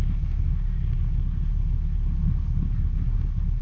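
Motorcycle engine idling steadily with the bike at a standstill, then cutting out abruptly about three and a half seconds in.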